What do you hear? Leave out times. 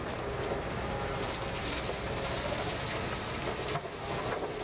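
BelAZ-75710 ultra-class mining dump truck tipping its load: its engines run under load while the rock pours out of the raised body as a loud, steady rushing noise.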